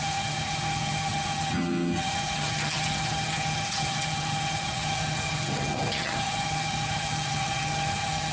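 Steady electrical mains hum, with a few faint light clicks as a micrometer is handled against the workpiece, and a short low hum about one and a half seconds in.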